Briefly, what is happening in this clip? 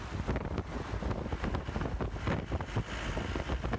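Wind buffeting the microphone over the steady rumble of a vehicle driving along a paved road, heard from inside the moving vehicle.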